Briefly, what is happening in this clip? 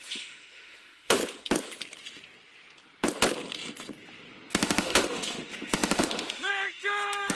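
Live small-arms fire: a few single rifle shots.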